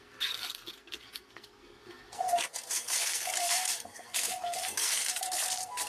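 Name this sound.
ice cubes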